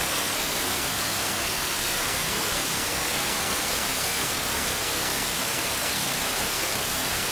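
Steady static hiss from an Airspy R2 software-defined radio tuned to the ArcCube-01 cubesat's 437.6 MHz downlink: receiver noise, with no packet or tone standing out.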